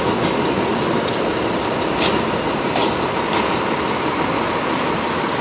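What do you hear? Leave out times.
Steady running noise of a fire engine's diesel idling in the firehouse bay, with a faint steady whine and a few short clicks and knocks.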